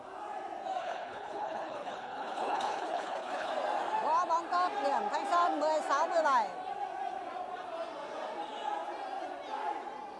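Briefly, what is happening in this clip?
Air volleyball rally: hands striking the light inflatable ball with sharp slaps and thuds, over the shouting and calls of players and spectators.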